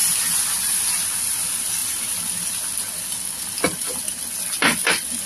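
Beaten egg sizzling as it is poured over potato strips frying in a hot metal tray; the sizzle is strongest at first and slowly dies down. A few short clicks sound near the end.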